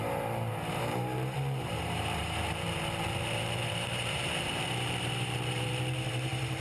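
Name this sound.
car engine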